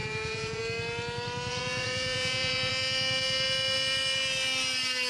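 Engine of a 40-size World Models P-51 Mustang RC model airplane, a small two-stroke glow engine, buzzing steadily on a flyby. It grows louder and rises slightly in pitch until about three and a half seconds in, then drops in pitch as the plane passes.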